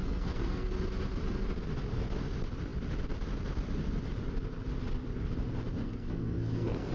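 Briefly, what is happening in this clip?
Motorcycle engine running while riding on the road, with wind rush.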